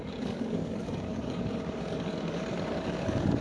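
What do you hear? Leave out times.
Ford 5610S tractor's four-cylinder diesel engine running under load as it drags a box blade through gravel, with the scrape of the gravel under it. It grows louder as the tractor approaches.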